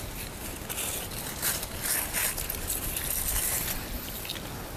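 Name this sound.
handling noise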